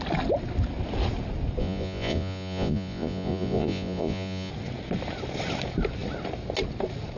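Scattered knocks and clicks of an angler moving about a bass boat's deck and handling rod and gear, over a low steady wash of water against the hull; the sharpest click comes about six and a half seconds in.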